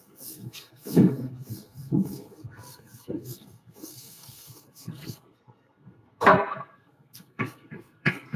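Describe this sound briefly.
Blackboard duster wiped across a chalkboard in a series of strokes, erasing chalk writing.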